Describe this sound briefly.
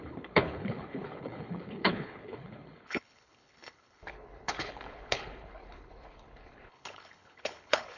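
A car tyre rolls over and crushes water balloons, which burst one after another with sharp pops and water splashing onto the pavement. The crushes come as several separate short takes.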